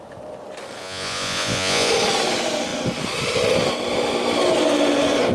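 Corded electric drill driving wood screws through a plywood top into the wooden frame, its motor whine rising and falling in pitch. It starts about a second in and stops shortly before the end.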